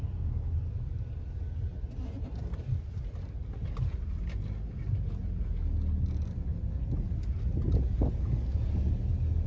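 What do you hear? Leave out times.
Steady low rumble of a car driving, heard from inside the car.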